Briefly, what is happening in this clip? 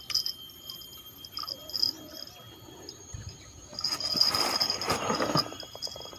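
Insects calling in steady high tones with bouts of high chirping, broken by rustling and knocks.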